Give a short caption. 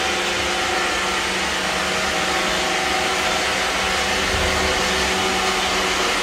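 Steady mechanical hum with a faint hiss and a few fixed tones underneath, unchanging throughout; nothing else stands out.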